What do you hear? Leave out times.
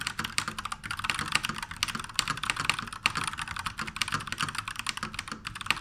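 Continuous typing on an Akko 5108 full-size mechanical keyboard fitted with purple switches: a dense, fast clatter of key presses, broken by a few brief pauses.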